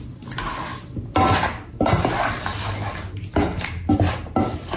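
Wooden spatula stirring rigatoni with egg and guanciale in a metal frying pan, scraping and knocking against the pan, with several sharp knocks, the loudest about one and a half seconds in.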